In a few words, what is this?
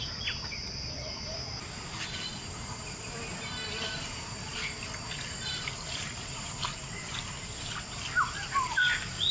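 rooster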